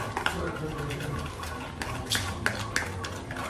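Metal spoon stirring thick chocolate brownie batter in a plastic bowl, with repeated small clicks and scrapes of the spoon against the bowl.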